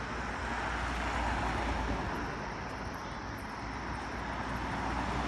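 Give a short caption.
A convoy of cars and SUVs driving past at speed, with tyre and engine noise that swells as each vehicle passes.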